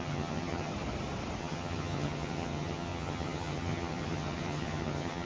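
Fast mountain river rushing over rocks: a steady, even hiss of white water.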